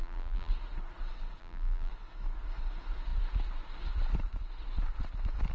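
Wind buffeting a helmet-camera microphone on a fast mountain-bike descent of a dirt trail, with the tyres running over the dirt. From about four seconds in, quick knocks and rattles come from the bike jolting over bumps.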